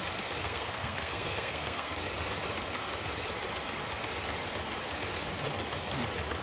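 OO gauge model train, a steam locomotive hauling a long rake of coaches, running along the layout track with a steady rolling noise.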